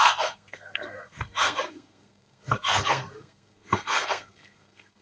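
Knife cutting a log of honey-cake dough into pieces on a wooden cutting board: five faint, short cuts about a second apart.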